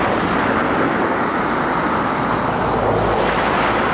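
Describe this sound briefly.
A car being driven slowly a short way: a steady rushing of engine and tyre noise with a low engine hum underneath.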